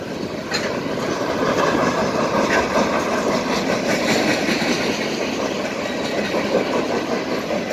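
Freight train of loaded flatcars rolling past at close range: a steady rumble and rattle of wheels on rail, with a couple of sharp clacks as wheels cross rail joints.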